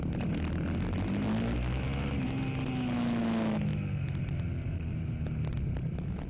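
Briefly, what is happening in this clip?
Supermoto motorcycle engine revving hard and easing off through corners, its pitch climbing on the throttle and dropping as it slows, several times over, with a constant rush of wind and road noise at the bike-mounted camera.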